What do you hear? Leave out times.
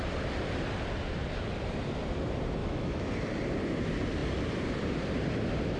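Surf: small waves breaking and washing up a sandy beach, a steady rush of water.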